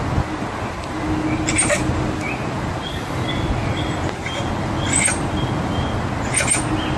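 Honey badger giving short, sharp calls, three in all, each a quick double, spaced one to three seconds apart, over a steady low background.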